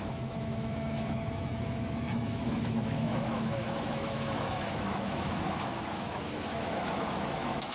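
Mobile concrete mixer pump running steadily while its mixing drum turns and discharges wet concrete into the pump hopper.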